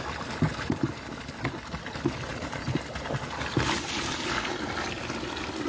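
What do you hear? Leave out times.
Water gushing from a plastic hose and splashing into a muddy pool, a steady pour.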